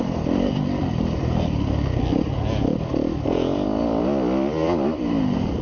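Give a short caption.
Yamaha WR250F dirt bike's single-cylinder four-stroke engine revving up and down over and over, the pitch rising and falling as the throttle opens and closes.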